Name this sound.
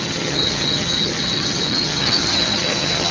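insects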